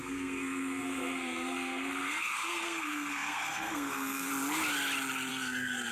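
BMW E30 Touring drift car sliding sideways: the engine is held at high revs, dipping briefly and picking up again three times, over a continuous screech of spinning rear tyres.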